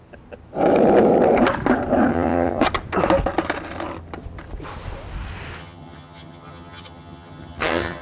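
Skateboard wheels rolling on rough asphalt for about two seconds, then several sharp clacks of the board hitting the pavement as a flat-ground trick is tried and not landed. One more loud clack of the board near the end.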